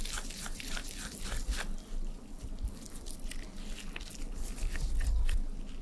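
Hands rolling seasoned raw ground beef into small meatballs, wet squishing and sticky clicking as the meat is pressed and turned between damp palms. A low thump about four and a half seconds in.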